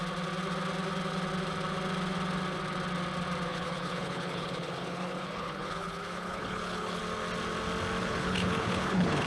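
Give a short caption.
Multirotor drone's motors and propellers buzzing steadily.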